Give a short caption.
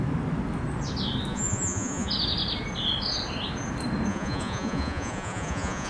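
Garden songbirds singing and calling.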